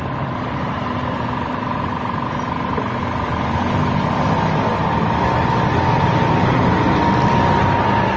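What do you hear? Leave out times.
City street traffic: vehicle engines running and passing.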